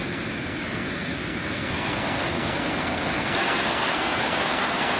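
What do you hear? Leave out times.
Floodwater from a reservoir's bellmouth overflow spillway gushing out of the arched stone tunnel outlet into the stone basin below: a loud, steady rush of water.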